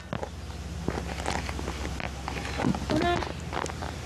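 Close handling noise from the phone camera being set down and adjusted on the ground: a handful of separate sharp knocks and taps right at the microphone.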